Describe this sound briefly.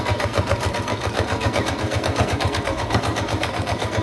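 Electric domestic sewing machine stitching a curved seam through two layers of fabric, the needle clicking in a fast, even rhythm.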